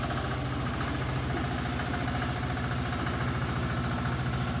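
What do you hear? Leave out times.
Single-cylinder air-cooled diesel engine driving a rice mill, running steadily at an even speed just after being electric-started.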